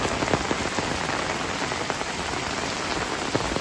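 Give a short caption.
Heavy rain pouring down on a paved lane and tiled roofs.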